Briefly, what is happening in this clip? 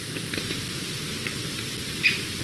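Young white-tailed eagle giving short, high squeaky calls.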